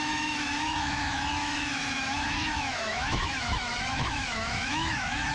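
GEPRC CineLog 35 FPV cinewhoop's motors and propellers whining in flight, heard from the GoPro it carries. The pitch holds fairly steady, then from about halfway swings quickly up and down with the throttle.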